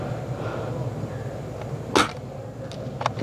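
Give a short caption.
Gear handling.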